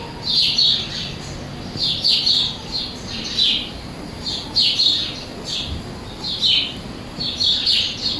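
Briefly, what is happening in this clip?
Small songbirds chirping.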